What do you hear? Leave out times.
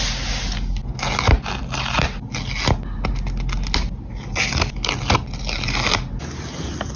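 Close-up paper-crafting sounds: paper rustling and scraping as sticker backing is peeled off photo cut-outs and pressed onto a journal page, with many small sharp taps and clicks and a few longer swishes.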